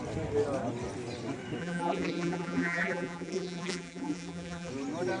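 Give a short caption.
Men talking in a group conversation, their words indistinct.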